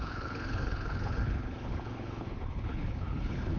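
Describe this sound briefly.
Dual-sport motorcycle engine running at low speed on a stony gravel track, with a continuous rumble of wind on the microphone and frequent knocks and rattles from stones under the tyres and the bike's bodywork.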